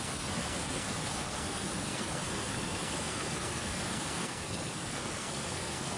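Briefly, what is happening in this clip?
Small mountain stream cascading over rocks: a steady rush of water.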